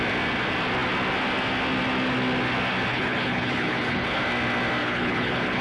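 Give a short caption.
Electric motor and propeller of a ParkZone Super Cub RC plane running steadily in flight, picked up loud by a camera mounted on the plane, with a rushing noise.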